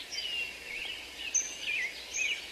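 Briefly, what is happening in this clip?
Outdoor chorus of many small birds chirping and trilling in short, quick notes throughout.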